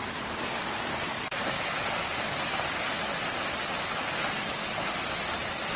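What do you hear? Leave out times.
Steady, unbroken high-pitched hiss over an even rushing background noise, with no distinct events.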